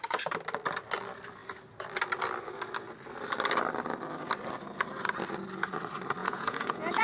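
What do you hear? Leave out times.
Two Beyblade spinning tops whirring and clacking against each other and the sides of a plastic basin, with a rapid run of sharp clicks.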